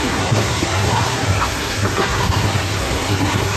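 Steady hiss of falling and splashing water from a water-park play structure and slide, with faint children's voices in the background.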